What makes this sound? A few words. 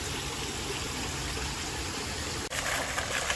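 running water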